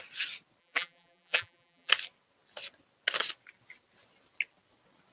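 Antique Anatomy tarot deck being shuffled by hand: faint, soft swishes of cards sliding against each other, about one every half second.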